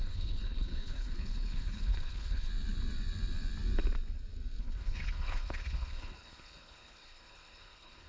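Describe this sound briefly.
Wind buffeting a moving camera's microphone as it follows a 33cc pocket bike, with the bike's small engine running underneath.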